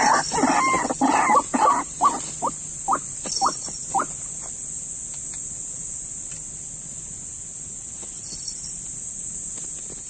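White-breasted waterhen calling: a quick run of repeated clucking notes that space out, weaken and stop about three and a half seconds in. A steady high insect drone runs underneath.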